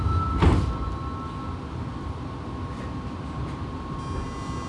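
Fukuoka City Subway 2000-series car standing with a steady under-floor hum and rumble, and a loud thump under a second in. Near the end the Hitachi GTO-VVVF inverter starts up with a high, many-toned whine as the train begins to pull away.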